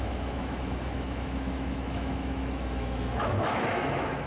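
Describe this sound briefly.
Komatsu PC200 hydraulic excavator's diesel engine running steadily under work, with a thin whine at times. Several crashes and clanks of sheet metal break in as it tears at the old structure.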